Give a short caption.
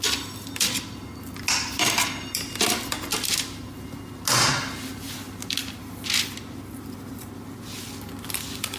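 Scattered light clicks and knocks of a plastic piping syringe being worked over a parchment-lined baking tray as choux dough is piped out.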